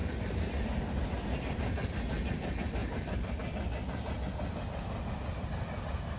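Freight train boxcars rolling past on the track: a steady noise of steel wheels on rail, heaviest in the low end, easing slightly near the end as the last cars move off.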